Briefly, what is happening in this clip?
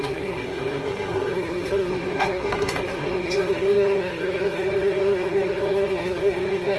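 Old plastic injection moulding machine running, its hydraulic pump and motor giving a loud, steady whine.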